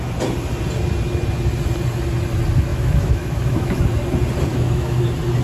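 An engine running steadily, a constant low rumble with a held hum, from the food truck or its generator.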